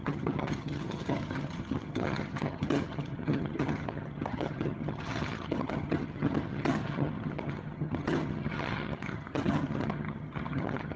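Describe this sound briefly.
Many fireworks going off at once across the neighborhood.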